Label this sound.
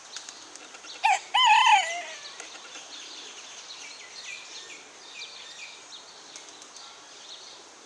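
rooster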